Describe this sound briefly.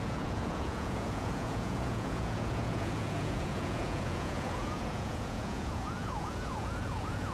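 Heavy city traffic noise.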